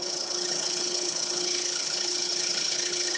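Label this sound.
wood lathe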